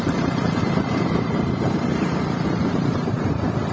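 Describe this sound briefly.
Motorcycle engine running while riding at a steady speed, mixed with road and wind noise.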